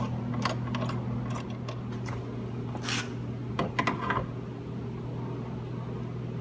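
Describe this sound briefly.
Hand rivet nut tool setting a rivet nut into sheet metal.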